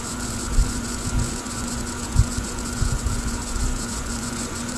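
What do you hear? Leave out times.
Steady electrical hum with several thin constant tones over a faint hiss, broken by low bumps and rumbles from the hand-held camera being moved.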